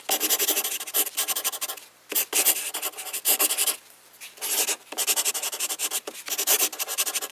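Writing on paper: scratchy strokes in several bursts with brief pauses between them, stopping shortly before the end.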